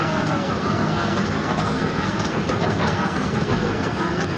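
Small shopping-mall ride-on train running, a steady low rumble of its wheels and motor heard from inside its wooden carriage.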